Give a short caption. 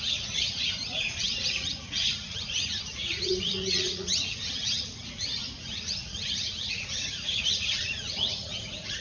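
Wild birds chirping in a dense, continuous chorus of short high chirps. A steady high insect-like whine runs underneath.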